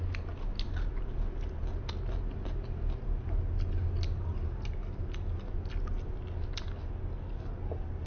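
A person chewing a mouthful of crisp lettuce salad close to the microphone, with irregular sharp crunches, over a steady low hum.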